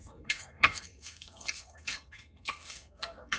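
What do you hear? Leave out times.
A large knife scraping the scales off a rohu fish against a wooden block, in quick repeated rasping strokes.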